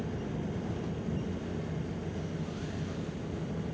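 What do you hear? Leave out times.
A MAZ-105 articulated city bus on the move, heard from inside.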